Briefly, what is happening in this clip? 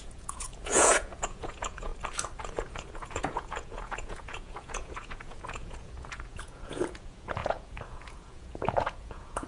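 Close-miked eating of spaghetti and Chinese glass noodles in basil pesto: wet chewing with many small irregular clicks.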